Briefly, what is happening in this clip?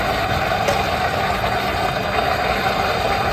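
A motor running steadily, a continuous machine hum with no breaks.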